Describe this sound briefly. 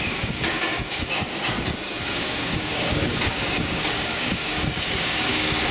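Light clinks and rattles of metal gas-grill parts, the burner valve fittings and igniter wires, being handled and worked loose, over a steady rushing background noise.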